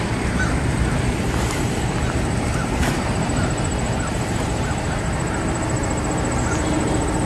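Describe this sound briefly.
Freight cars (covered hoppers and tank cars) rolling slowly past on jointed track: a quiet, steady low rumble of wheels on rail.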